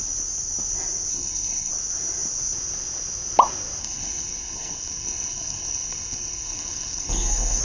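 Steady high-pitched chirring of insects in tropical trees. About three and a half seconds in comes a single short plop that falls in pitch, the loudest sound, an edited-in effect as an on-screen caption pops up. Near the end the background abruptly becomes louder, with a low rumble.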